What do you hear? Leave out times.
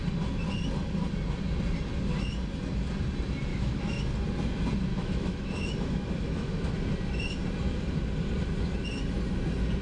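Empty covered hopper cars of a freight grain train rolling past a grade crossing: a steady low rumble and wheel clatter.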